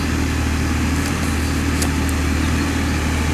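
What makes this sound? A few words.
tractor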